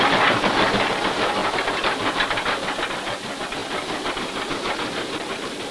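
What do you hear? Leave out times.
Steam locomotive hauling a freight train past, its wheels clattering over the rail joints.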